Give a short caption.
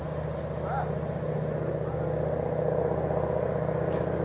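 Bertram 33 Flybridge motor yacht under way, its engines running steadily with the rush of its bow wave and wake.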